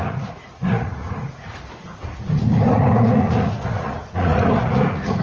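Small dog growling in low, drawn-out grumbles, several stretches one after another with the longest near the middle.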